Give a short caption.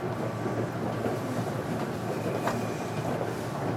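Running sound inside a JR Kyushu 305 series electric train's motor car: a steady rumble of the train on the rails.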